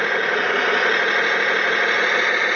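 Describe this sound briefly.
Engine sound of a radio-controlled Liebherr PR 741 crawler dozer model, running steadily.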